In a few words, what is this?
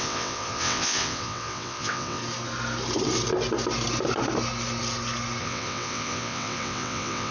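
angle grinder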